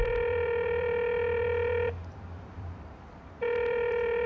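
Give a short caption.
Telephone ringback tone on an outgoing call.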